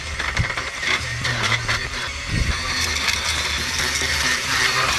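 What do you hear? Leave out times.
Battery-powered brushcutter with a metal grass-cutting blade running and cutting through overgrown roadside grass along a kerb.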